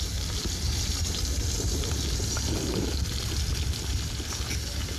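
Steel spoon mixing flour into beaten eggs in a ceramic bowl, with faint scrapes and small clinks over a steady low rumble.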